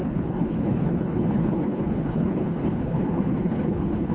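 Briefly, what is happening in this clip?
Steady airliner cabin noise: an even, low rush of engine and airflow that holds the same level throughout, with a few faint clicks.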